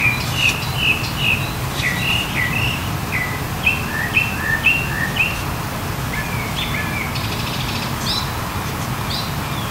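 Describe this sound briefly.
Birds chirping in repeated short trilled phrases, over a steady low hum.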